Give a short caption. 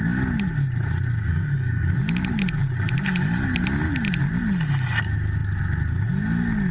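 Turbocharged Yamaha snowmobile engine revving up and dropping back repeatedly, about six throttle blips with lower running between, as the sled works through deep powder snow.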